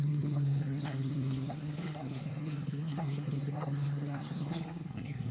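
Chickens peeping: a rapid scatter of short, high, falling chirps over a steady low hum.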